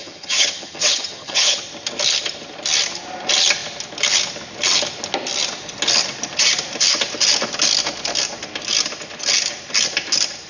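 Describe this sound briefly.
Hand socket ratchet clicking in fast runs as studs are backed out of the engine computer's mounting on the firewall.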